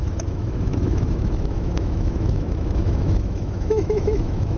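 Steady low rumble like a moving car heard from inside, with three short voice-like sounds about four seconds in.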